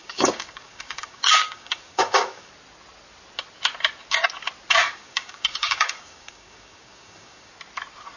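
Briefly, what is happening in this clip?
Irregular plastic clicks, taps and rattles as AA batteries are pried out of a plastic walkie-talkie's battery compartment with a screwdriver and the case is handled.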